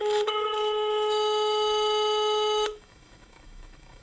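Siemens mobile phone sounding one long, steady telephone tone for about two and a half seconds, which then cuts off suddenly: the signal that the call has not gone through and is blocked.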